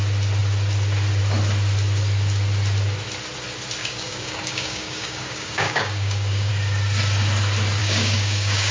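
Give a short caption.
Bean sprouts and tofu stir-frying in a pan: a steady sizzle with the scrapes and clicks of a spatula stirring.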